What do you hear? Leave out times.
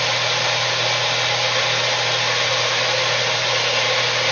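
Magic Bullet blender motor running steadily, blending mango, ice and milk into a smooth shake.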